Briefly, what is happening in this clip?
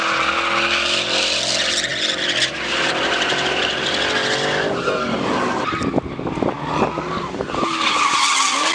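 Drift cars sliding through corners: engines revving up and down with tyres screeching, in several clips cut together.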